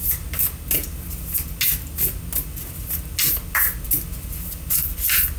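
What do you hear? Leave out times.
A deck of oracle cards being shuffled by hand.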